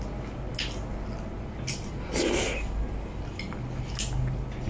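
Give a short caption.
Close-miked wet eating sounds: fingers squishing dhido dipped in stinging-nettle soup.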